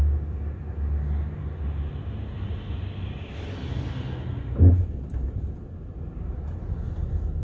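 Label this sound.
car interior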